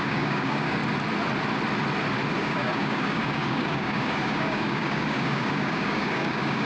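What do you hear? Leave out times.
A parked fire engine's engine and pump running steadily, a continuous, even drone with no change in pitch or level, with indistinct voices mixed in.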